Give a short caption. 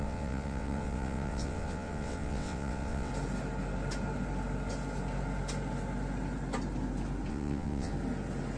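Steady machine drone with a low hum at a burger grill.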